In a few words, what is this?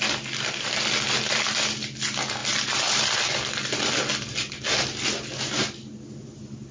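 rustling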